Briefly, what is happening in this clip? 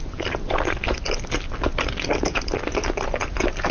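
Close-miked chewing and biting of cheese-topped baked spaghetti with sausage.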